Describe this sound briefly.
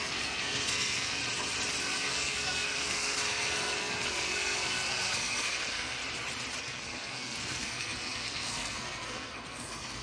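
Automatic steel wire mesh welding machine running: a steady, dense mechanical noise, heaviest in the higher range, with no clear beat.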